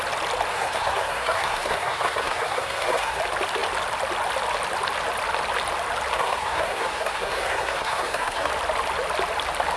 中路坑溪, 埔里鎮桃米里 - Stream
Stream
Zoom H2n MS+XY
Nantou County, Puli Township, 投68鄉道73號, 5 June 2016